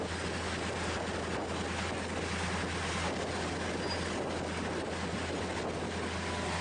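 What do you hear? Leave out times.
A passenger train running along the track, heard from inside a carriage at an open window: a steady running noise over a constant low hum.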